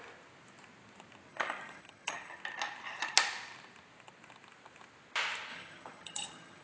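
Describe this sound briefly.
Steel gearbox gears and brass synchro rings clinking and knocking against each other, the mainshaft and the steel bench as they are fitted onto a Ford Rocket four-speed gearbox mainshaft. The knocks come in irregular clusters, some with a short high metallic ring.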